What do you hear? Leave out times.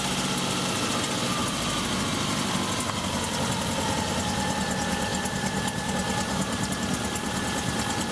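A 2000 Saturn SL's overhead-cam four-cylinder engine running just after starting on a fresh set of spark plugs.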